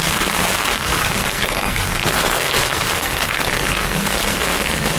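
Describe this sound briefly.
Steady rain falling on a transparent umbrella overhead, a dense hiss full of small drop ticks.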